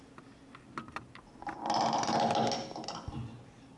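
Handling noise from a clip-on lapel microphone being adjusted: scattered clicks, with a louder rustle of cloth and mic for about a second in the middle.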